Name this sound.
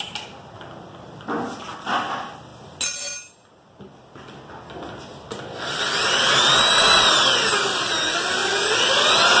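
electric drill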